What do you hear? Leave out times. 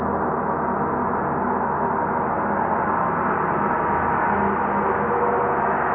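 Large suspended gongs played continuously with soft mallets, a dense, sustained shimmering wash of many overlapping tones.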